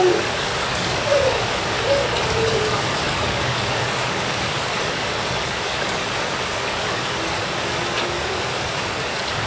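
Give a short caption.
Steady rain falling, an even hiss.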